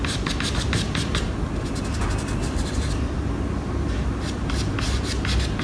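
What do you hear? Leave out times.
Soft pastel stick scratching across pastel paper in short quick strokes, coming in three runs with brief pauses between.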